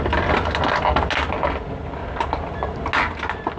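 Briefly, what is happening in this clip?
A car tyre crushing a plastic tray filled with water and flower petals: a series of sharp cracks and snaps of the plastic breaking.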